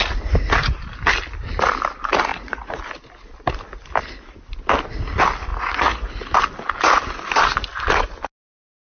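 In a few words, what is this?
footsteps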